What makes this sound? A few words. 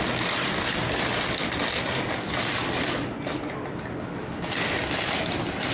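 plastic bag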